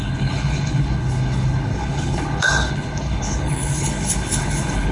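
A single sharp clink about two and a half seconds in, a utensil knocking against a stainless-steel mixing bowl, over a low steady hum.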